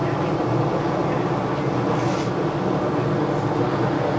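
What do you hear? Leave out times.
Vehicle engines idling.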